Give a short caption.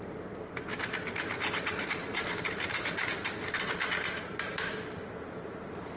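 Whole nutmeg grated on a stainless steel box grater.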